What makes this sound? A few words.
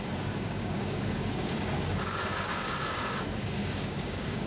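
sewing machine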